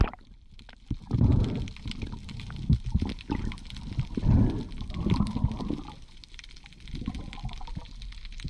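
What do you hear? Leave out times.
Water rushing and gurgling around an underwater camera housing in irregular surges as the diver moves.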